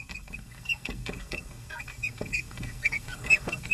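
Marker tip squeaking and ticking on a glass lightboard as words are handwritten: a quick, uneven run of short, high-pitched chirps and light taps.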